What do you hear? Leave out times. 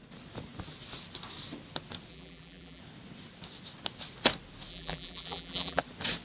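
Scattered clicks and light taps of a Samsung Galaxy Golden flip phone being handled and set down on a table, over a steady hiss.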